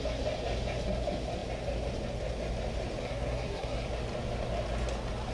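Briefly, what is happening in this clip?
G-scale model train running along its track, heard from a camera riding aboard.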